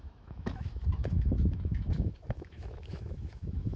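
Quick irregular footsteps and shoe scuffs on cobblestone paving, sharp knocks over a steady low rumble, as a parkour runner runs up and jumps off a concrete block into a flip.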